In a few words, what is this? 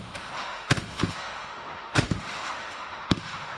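gunshots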